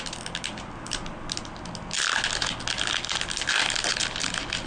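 Hockey card pack wrapper being torn open and crinkled by hand: a run of small crackles, with two louder rips, one about two seconds in and another a second and a half later.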